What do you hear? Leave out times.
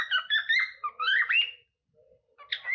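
Cockatiel calling.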